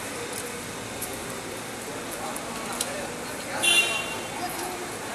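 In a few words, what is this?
outdoor ambience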